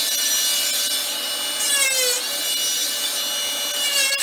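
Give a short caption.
Oscillating cast saw with its attached dust vacuum running steadily while cutting through a leg cast. Its motor tone dips in pitch several times as the blade bears on the cast.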